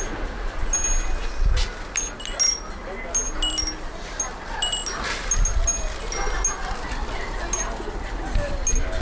Tourist buying cookies, bells on the kiosk and passing tram
Tourist (Tomas the Canadian guy) buying cookies, bells on the kiosk while the tourist eating his cookies and sound of a tram passing nearby. (jaak sova)